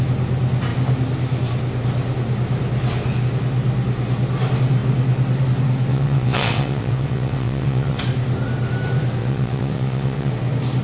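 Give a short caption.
Steady low machine hum throughout.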